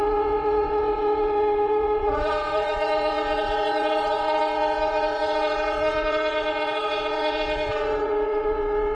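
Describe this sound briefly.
Many ship horns blowing at once from the vessels moored in the harbour, as a salute.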